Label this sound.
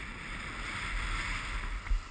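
wind noise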